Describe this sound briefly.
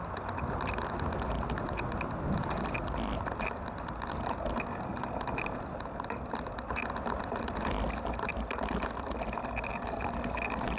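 Bicycle ridden over a dirt trail.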